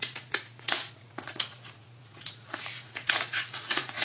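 Sheet of holographic heat-transfer (iron-on) vinyl crinkling and crackling in irregular bursts as it is peeled up off a sticky cutting mat.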